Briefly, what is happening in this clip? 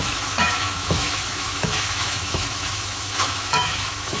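Celery and pineapple sizzling in a stainless-steel frying pan as a wooden spatula stirs and tosses them, with frequent sharp knocks of the spatula against the pan, some leaving a brief metallic ring.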